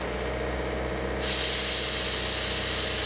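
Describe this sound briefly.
Excavator-mounted self-contained rock drill attachment drilling into rock: a loud, steady mechanical din with a hiss of flushing air.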